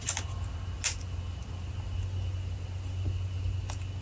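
Two short, light clicks of hands handling a rubber stamp on a clear acrylic block, one about a third of a second in and one about a second in, with a fainter tick near the end; otherwise near silence.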